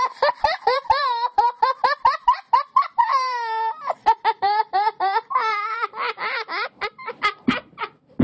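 A young boy laughing hysterically: a long run of high-pitched, rapid laughs, several a second, turning breathier and more ragged in the last few seconds.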